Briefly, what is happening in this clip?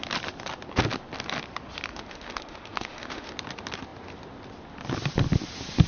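Plastic sugar bags crinkling and crackling as they are handled.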